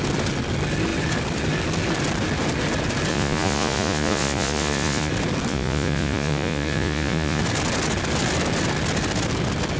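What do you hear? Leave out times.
Supercharged V-drive boat engine running hard under way, heard from on board over the rush of wake and spray.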